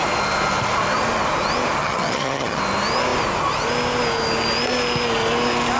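The motor of an RC EPP foam biplane whines as it flies, its pitch swooping up and down over and over as the model manoeuvres and passes by, over a steady background hiss.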